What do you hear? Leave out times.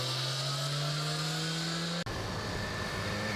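Motorcycle engines accelerating out of a bend and passing close by, one after another, each note rising in pitch as it pulls away.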